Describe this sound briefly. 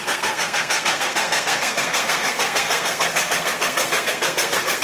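Sierra Railway No. 28, a Baldwin 2-8-0 steam locomotive, working hard with a rapid, even exhaust beat as it approaches and passes.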